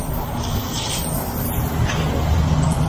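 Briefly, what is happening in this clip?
Pressure washer running with a steady low hum while the wand sprays water onto a concrete sidewalk, growing slightly louder through the stretch. The spray is weak, from a pump low in volume that the operator fears is failing.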